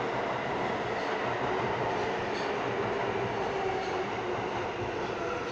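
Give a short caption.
An R143 New York subway train pulls into the station and brakes to a stop: loud wheel-on-rail noise with the propulsion motors' whine falling in pitch as it slows.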